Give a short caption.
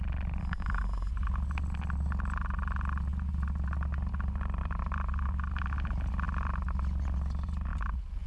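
Wind buffeting the camera microphone on an open boat.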